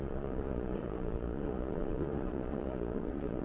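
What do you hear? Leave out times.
Metro train pulling away, heard from inside the car.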